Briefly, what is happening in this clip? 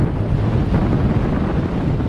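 Strong wind buffeting the microphone: a loud, low rumble of noise that rises and falls a little with the gusts.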